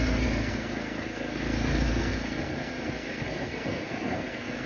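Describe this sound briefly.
Quad bike (ATV) engine running at steady riding speed on a paved lane.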